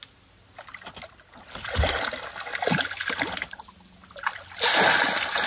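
A hooked trout splashing at the surface beside a boat: a few short splashes and low thumps from about one and a half seconds in, then a loud burst of thrashing splashes near the end as it is scooped into a landing net.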